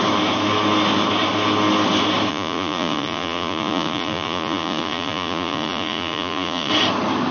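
Metal lathe running while a grooving tool cuts a groove into a case-hardened steel pin. The hard outer case makes the cut slow and difficult. A steady machine hum with a higher cutting hiss that drops away about six and a half seconds in.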